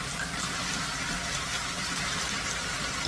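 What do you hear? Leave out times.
Okra and shrimp sizzling gently in a skillet on the stove, a low steady frying hiss.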